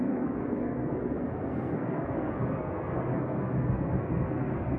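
Distant airliner's engines at takeoff power as it rolls down the runway: a steady noise with a low hum.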